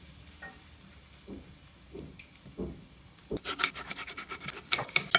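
Knife cutting tomatoes on a ceramic plate: quiet cutting at first, then, from a little past halfway, a rapid run of sharp taps as the blade strikes the plate.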